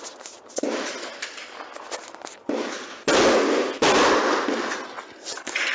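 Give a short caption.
Gunshots on a rifle range: a string of sharp cracks with a short ringing tail.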